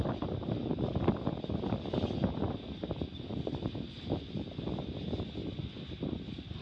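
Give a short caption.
Union Pacific mixed freight train of covered hoppers and tank cars rolling past: a steady rumble of steel wheels on rail, with frequent clicks and clacks.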